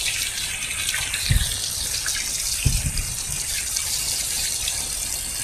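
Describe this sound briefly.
Garden hose running, its water spraying onto grass and soil in a steady hiss.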